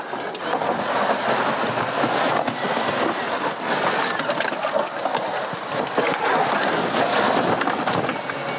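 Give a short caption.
Rubber tracks of a small robotic tracked vehicle grinding over snow and brush.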